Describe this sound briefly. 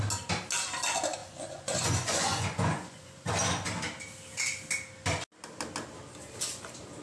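A steel ladle clinking and scraping against a stainless steel pot as liquid is stirred, with the clank of a steel lid set on the pot and the ladle laid on it. After a sudden break, softer stirring clinks in a larger pan.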